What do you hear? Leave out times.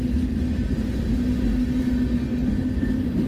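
Freight cars of a slow-moving mixed manifest train rolling past over the rails: a steady rumble and rattle of wheels on track.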